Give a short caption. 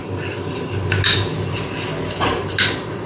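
Steel spoon clinking and scraping against a small glass bowl while stirring dry spice powder. There are several sharp clinks.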